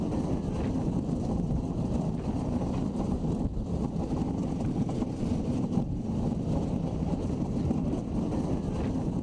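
Avalanche bobsled coaster's cars running down the steel trough at speed: a steady loud rumbling and rushing that drops away just at the end.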